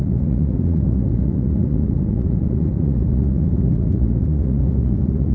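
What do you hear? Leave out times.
Jet airliner cabin noise during the climb after takeoff: the engines and airflow make a steady, deep rumble, heard from inside the cabin.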